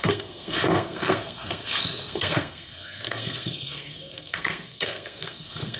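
Steel motorcycle roller chain clinking and rattling as it is handled, pulled around wooden pieces and hooked onto a steel clamp bar, heard as a string of separate sharp clicks and knocks.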